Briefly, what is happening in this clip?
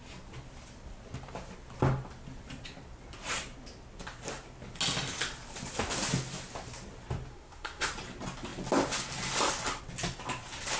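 Foil-wrapped hockey card packs and their cardboard box being handled: irregular crinkling, rustling and crackling of wrappers.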